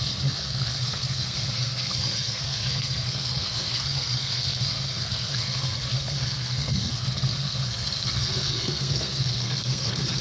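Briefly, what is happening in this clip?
Chicken livers deep-frying in hot oil: a steady sizzle of bubbling oil.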